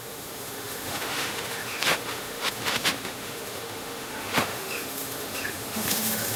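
Coated pomfret pieces shallow-frying in a little oil in a non-stick pan: a steady sizzle with a few sharp spits and pops, over a steady buzzing hum from the induction cooktop.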